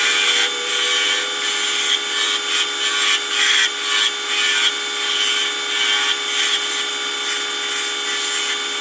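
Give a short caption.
Wood lathe spinning a small spindle while a hand-held turning chisel cuts it: a steady motor hum under a rough scraping hiss that swells and fades as the tool is worked.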